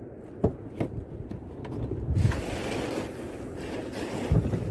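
Wind buffeting the microphone and sea water moving against a small wooden boat's hull, with a few sharp clicks from handling a spinning reel in the first second; the wind and water hiss grows louder about two seconds in.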